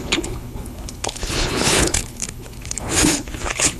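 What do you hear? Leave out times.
Close-miked eating of deep-fried sushi rolls: the crisp fried coating crunches and crackles with each bite, mixed with wet chewing.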